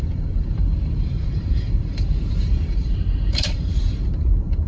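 Low, steady road and engine rumble inside a moving car's cabin, with faint scattered ticks and one sharp click about three and a half seconds in.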